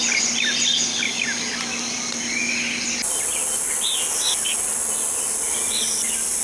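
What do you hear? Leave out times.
Outdoor ambience of birds chirping and insects singing, in a string of short takes that change abruptly.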